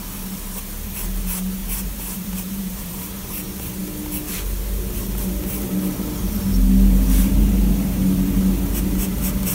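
Staedtler Mars Lumograph graphite pencil scratching on sketchbook paper in short, separate strokes, with a steady low hum underneath and a low rumble swelling around the middle.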